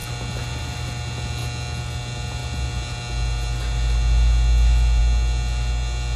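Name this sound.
hum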